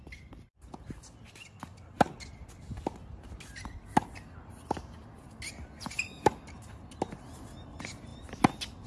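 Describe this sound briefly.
Tennis balls struck with rackets in a fast volley rally on an outdoor hard court.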